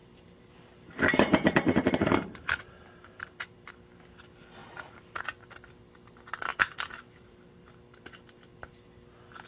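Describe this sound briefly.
Corroded brass lamp parts handled and worked apart by hand: scattered metal clinks, taps and short scrapes.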